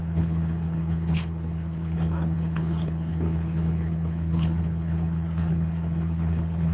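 Scattered light clicks and taps from a tape measure, pen and wooden strips being handled on a wooden bench, over a steady low hum.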